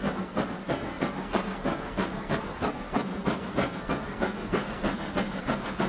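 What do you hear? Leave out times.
Steam locomotive working a passenger train past.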